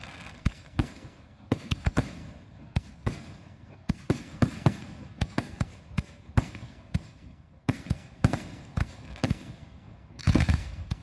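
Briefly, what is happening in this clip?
Aerial fireworks shells launching and bursting overhead, heard close to the firing site.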